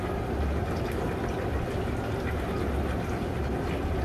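Steady rain falling, an even hiss with scattered faint taps of drops.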